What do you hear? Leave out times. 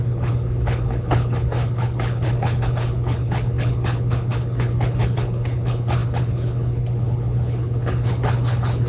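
Small paintbrush scratching across a stretched canvas in a rapid series of short strokes, laying on acrylic paint for fur. Under the strokes runs a steady low hum.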